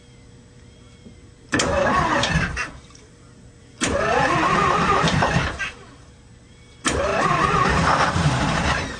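Detroit Diesel 12V71 two-stroke V12 marine diesel being cranked on its starter in three short bursts of one to two seconds each, falling quiet between tries without staying running. A falling whine near the end as it winds down.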